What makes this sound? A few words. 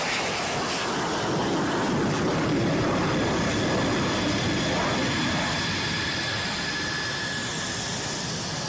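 jet engine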